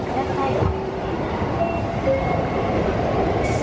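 Steady rumble of a train in a railway station, with people's voices faintly in the background.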